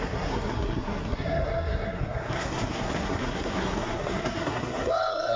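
Wooden roller coaster train rumbling along its track into the station at the end of the ride, with wind on the microphone. A high voice whoops briefly about a second in, then gives one long held whoop from about four and a half seconds in that drops in pitch as it ends.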